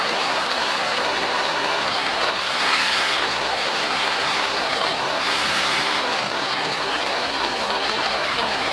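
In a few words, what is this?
wind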